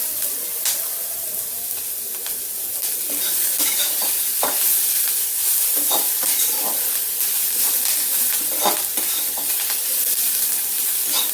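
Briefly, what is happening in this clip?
Freshly added sliced onions sizzling steadily as they fry in hot oil in a metal kadhai, with a metal spatula scraping and clinking against the pan as they are stirred. This is the onions being sautéed in the tempering until they turn pink.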